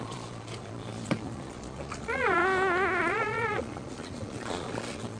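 Newborn Boxer puppy crying: one thin, wavering, meow-like cry lasting about a second and a half, starting a little over one and a half seconds in.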